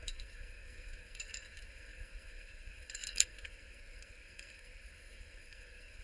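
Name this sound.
carabiners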